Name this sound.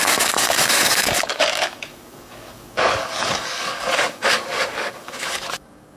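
french fries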